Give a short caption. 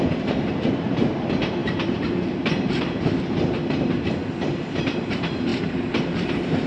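Two coupled 115-series electric multiple-unit trains running past, their wheels clacking rhythmically over the rail joints.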